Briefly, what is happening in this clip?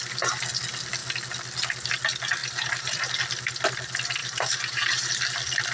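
Oarfish pieces frying in hot oil in a nonstick pan: a steady sizzle with frequent sharp crackles and pops, and a slotted spatula scraping and clicking against the pan as the pieces are moved and turned.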